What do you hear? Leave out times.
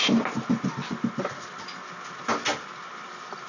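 Red rubber spatula folding pancake batter in a mixing bowl: soft wet scraping with a few light taps against the bowl.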